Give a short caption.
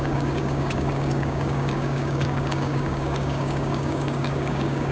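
Soup bubbling at a boil in a small stainless steel pot on an induction cooktop, over the cooktop's steady low hum.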